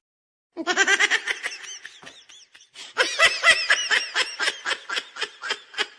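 A person laughing in a long run of quick repeated bursts, starting about half a second in, breaking briefly near the middle and trailing off near the end.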